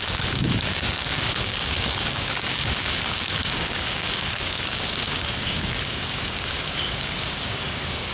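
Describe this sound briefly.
Eurasian beavers gnawing and chewing on branches, heard as irregular crackling clusters of small crunching clicks over a steady hiss of flowing river water.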